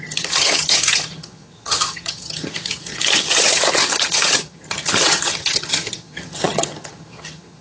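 Snack-bar wrapper crinkling and rustling in the hands in irregular bursts, loudest about three to four and a half seconds in, as the wafer bar and its cardboard box are handled.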